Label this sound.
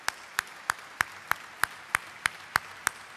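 applause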